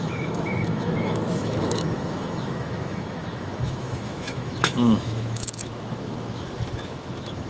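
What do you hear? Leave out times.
A few sharp clicks and knocks as a Landis & Gyr ZCB120d electricity meter's works are handled and lifted from its base on a wooden table.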